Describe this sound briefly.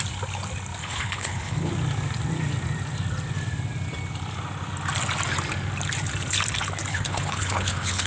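Water trickling and lapping, under a steady low hum, with scattered small clicks.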